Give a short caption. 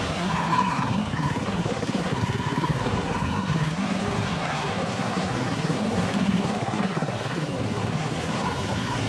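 Sikorsky S-92 twin-turbine search-and-rescue helicopter hovering low on take-off: fast chop of the rotor blades over a steady high turbine whine.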